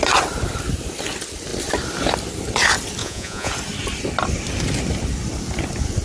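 Metal spatula stirring chunks of sweet potato in sticky caramel sauce in a steel wok: scattered scrapes and clicks against the pan, irregular, with the loudest near the start and around the middle.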